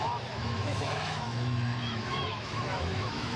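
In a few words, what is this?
bus engine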